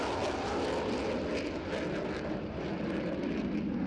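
An F/A-18C Hornet's twin General Electric F404 turbofan engines at takeoff power during a low pass and steep banking climb: a loud, steady rush of jet noise whose hiss thins toward the end as the jet pulls away.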